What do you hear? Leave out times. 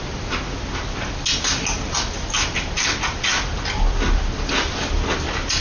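Close-miked eating sounds of a person eating rice and chicken curry by hand: wet chewing and lip-smacking clicks at an irregular pace, with fingers working the rice on a steel plate.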